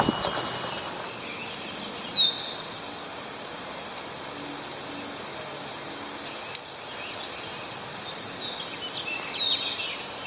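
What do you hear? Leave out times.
A steady, unbroken high-pitched insect trill, with a few short falling chirps over it.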